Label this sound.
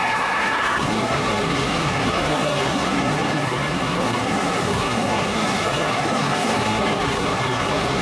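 siren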